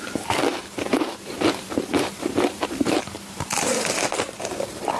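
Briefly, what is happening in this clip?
Close-miked chewing of home-baked mochi balls, crisp outside and chewy inside: a steady run of quick mouth clicks and bites.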